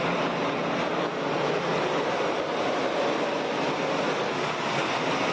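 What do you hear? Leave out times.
Large boat-yard forklift's engine running loudly and steadily as the machine drives past close by with a cabin boat raised on its forks.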